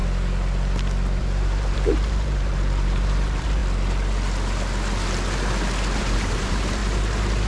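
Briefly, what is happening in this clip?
Mitsubishi Pajero 4x4's engine running steadily in low-range four-wheel drive.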